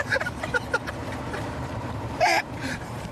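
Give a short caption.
Car on the move, heard from inside the cabin: a steady low rumble of engine and road noise.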